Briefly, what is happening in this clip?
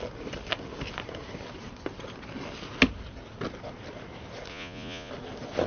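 Hands handling a leather moccasin while working a lacing cord through its holes: leather and cord rustling.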